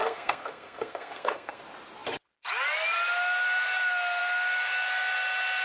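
A few light clicks and knocks of a wooden workpiece being set and clamped in a homemade jig, then, after a short break, the jig's electric router motor spins up quickly and runs at a steady high whine.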